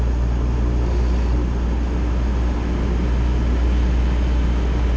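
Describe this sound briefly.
Single-engine propeller airplane heard from inside the cockpit: a steady engine and propeller drone with rushing air.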